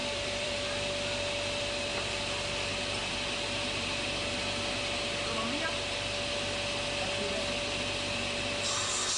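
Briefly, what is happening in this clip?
A G Paik sliding-table saw running steadily, its motor and spinning blade giving a constant whine over a steady rush of noise.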